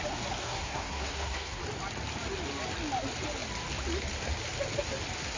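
Water running down a shallow multi-lane water slide and into a splash pool: a steady rush and trickle. Distant voices and children's calls of a crowd sit faintly under it.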